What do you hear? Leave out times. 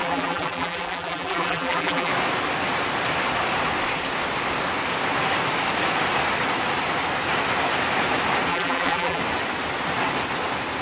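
Heavy rain pouring down steadily in a summer storm downpour.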